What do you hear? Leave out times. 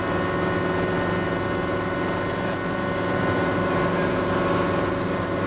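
Schweizer 300 helicopter's four-cylinder Lycoming piston engine and rotors running, heard from inside the cockpit: a loud, steady drone with several constant whining tones.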